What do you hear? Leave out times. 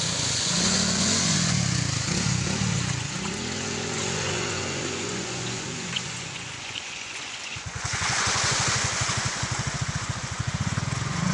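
Motorbike engine running through a shallow stream crossing, with water splashing around the wheels.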